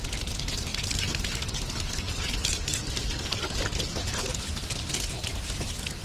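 Water from an outdoor garden tap running over a black chicken carcass as hands rub and rinse it, a steady rush of pouring water with many small splashes and drips onto the stone ground.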